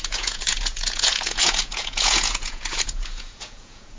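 Foil wrapper of a Panini Prizm soccer hobby pack being torn open and crinkled by hand, in a run of rustling bursts that are loudest around the middle.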